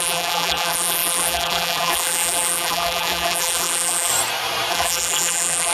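Small CNC lathe turning plastic stock: the spindle runs with a steady rushing noise, and a high hiss from the cutting comes and goes about every second and a half.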